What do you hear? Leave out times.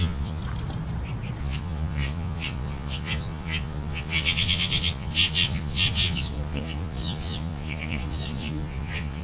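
Oriental reed warbler singing.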